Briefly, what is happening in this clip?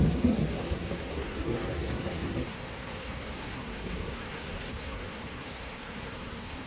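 Thunderstorm: steady rain.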